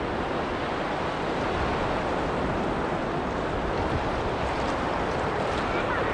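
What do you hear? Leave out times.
Gulf of Mexico surf washing in over flat sand at the waterline: a steady rush of small breaking waves and foam.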